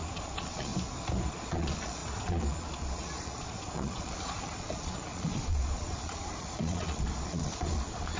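Pieces of peeled garden egg (impwa) dropped by hand into a stainless steel saucepan, landing on the vegetables inside: soft, irregular knocks about a second apart.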